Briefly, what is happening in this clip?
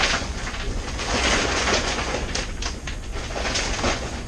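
Plastic shrink-wrap film rustling and crinkling in irregular bursts as the large sheet is pulled and unfolded over the boat.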